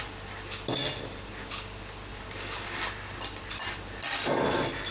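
Beads clicking against a plate as they are picked out and threaded onto elastic cord: a few separate clicks, then a short clatter about four seconds in.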